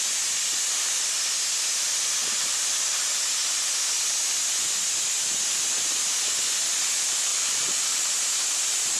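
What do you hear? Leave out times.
Loud, steady hiss of steam blowing from the open cylinder cocks of a 4-4-0 steam locomotive as it moves slowly out of the engine house.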